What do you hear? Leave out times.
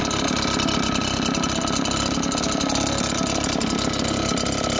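Zenoah EBZ8550 backpack blower's 75.6 cc two-stroke engine idling steadily.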